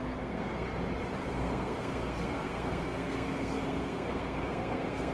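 Metro train running, heard from inside the car: a steady low rumble with a faint hum.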